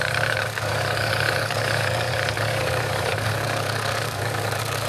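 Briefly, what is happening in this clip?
Scroll saw running, its blade cutting a wooden ring blank along a pattern line: a steady machine hum.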